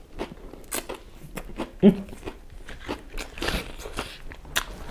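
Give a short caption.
Close-miked crunching and chewing as a mouthful of singju salad and raw green leaves is bitten and eaten.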